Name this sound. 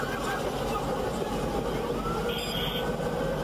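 siren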